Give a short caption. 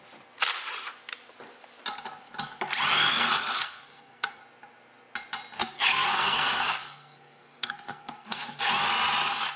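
Metal clicking and tapping of the clutch parts being handled.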